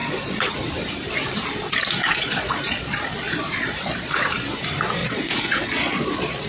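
Hands washing sweet potatoes in a steel pot of water: faint splashing and sloshing with scattered small clicks, and one sharper knock about five seconds in.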